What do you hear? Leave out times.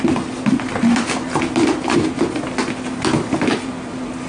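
Two cats sparring on carpet.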